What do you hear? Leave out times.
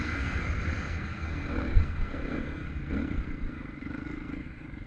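Dirt bike engine running hard under load on a steep dirt hill climb, its pitch rising and falling with the throttle.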